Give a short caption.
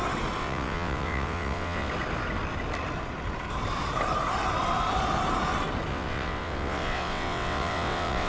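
Electric dirt bike on the move over grass and a concrete path: steady wind and tyre rumble over the mic, with a faint electric motor whine that drifts up and down in pitch as speed changes.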